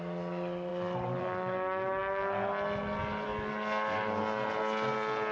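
Radio-controlled model biplane's engine and propeller running in flight. The pitch climbs gradually, then drops near the end, over a steady lower hum.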